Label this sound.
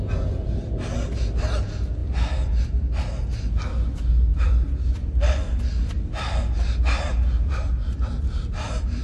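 breathing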